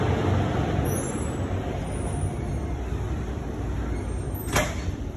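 Steady rumbling background noise with a single sharp knock about four and a half seconds in.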